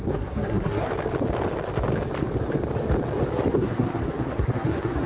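Motorcycle engine running while riding, heavily overlaid by wind buffeting on the microphone.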